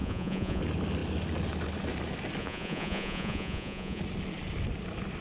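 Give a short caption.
A 2014 Giant Trance 3 mountain bike ridden down a rocky dirt trail: steady wind noise on the GoPro's microphone, with tyres rolling over dirt and rock and the bike rattling over bumps.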